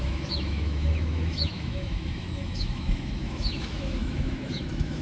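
A bird calling over and over: short downward-sliding chirps, about one a second, over a low steady rumble.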